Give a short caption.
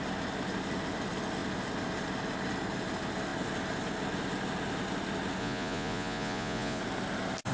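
Heavy diesel engine of logging equipment running steadily at idle.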